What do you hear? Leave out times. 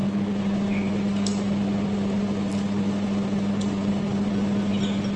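Steady low hum of a household appliance running, unchanging throughout, with a few faint clicks of fingers and food against a plate.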